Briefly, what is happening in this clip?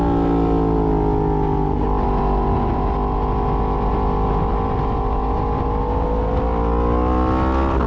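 Yamaha R1's inline-four engine heard onboard at racing speed, its pitch climbing through the gears with quick drops at each change, falling as it brakes for a corner and climbing again on the exit.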